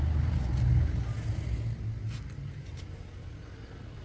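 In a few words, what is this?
motor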